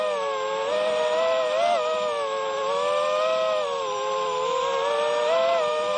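Small high-revving model engine running steadily, a buzzing whine that wavers slightly up and down in pitch.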